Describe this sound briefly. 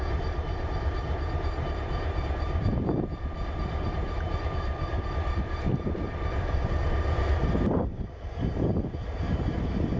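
Idling EMD diesel locomotives, a CP Rail SD60 and an SD40: a steady low engine rumble with a constant hum, the sound shifting abruptly a few times.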